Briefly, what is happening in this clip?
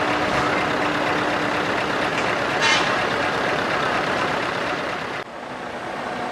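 Heavy trucks running and driving past, with short horn toots and a brief air-brake hiss.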